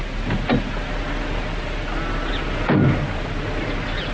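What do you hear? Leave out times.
Several sharp knocks.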